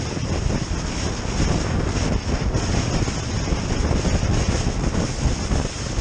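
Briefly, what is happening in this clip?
Wind buffeting the microphone of a GoPro camera stuck to the outside of a car driving at speed, a loud, steady rush mixed with road noise.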